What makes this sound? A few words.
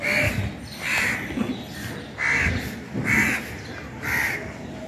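crow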